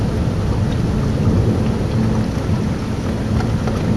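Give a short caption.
Thunderstorm.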